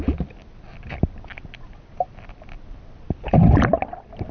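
Water sloshing and gurgling, heard underwater, with scattered clicks and knocks. A louder burst of churning water comes about three and a half seconds in.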